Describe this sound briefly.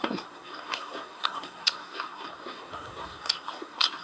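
Close-up mouth sounds of a person chewing beef tripe and rice: many irregular wet smacks and clicks, with a few sharper crunches.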